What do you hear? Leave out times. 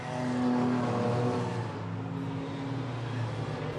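A pack of enduro stock cars running laps on a short oval, many engines droning together.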